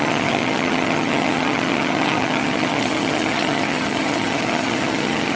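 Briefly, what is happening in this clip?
Truck-mounted wood chipper running loudly while a crane grapple feeds it brush and branches.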